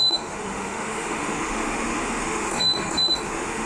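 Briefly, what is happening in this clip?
Cooktop control beeps.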